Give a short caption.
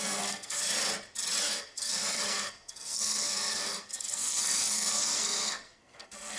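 A half-inch bowl gouge roughing a spinning mesquite blank on a wood lathe at about 1600 rpm, clearing away the rough outside.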